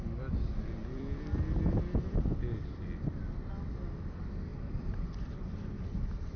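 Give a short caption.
A car driving.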